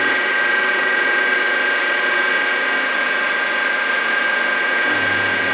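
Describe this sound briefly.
Grizzly G0755 mill/drill running with a steady high-pitched motor whine while drilling into a workpiece held in the vise. A low hum comes and goes several times.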